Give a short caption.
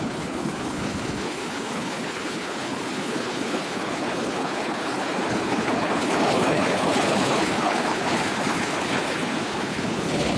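Ocean waves breaking and washing up onto a sandy beach.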